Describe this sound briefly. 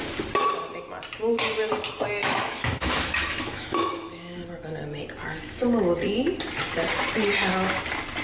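Dishes and plastic and glass containers knocking and clinking as they are handled and set down on a kitchen counter, with a voice at times.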